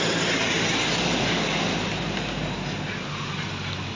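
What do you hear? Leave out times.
Motor traffic on a rain-wet road.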